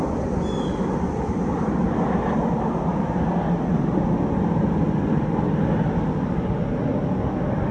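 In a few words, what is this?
engine noise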